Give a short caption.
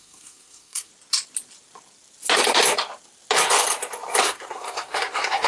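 Toy coins clinking and rattling in a plastic cash tray as an African grey parrot picks through them with its beak, in irregular bursts separated by short pauses.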